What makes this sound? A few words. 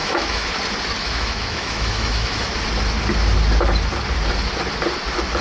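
hand tool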